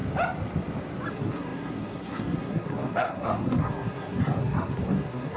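A dog barking a few short, sharp times over steady outdoor background noise.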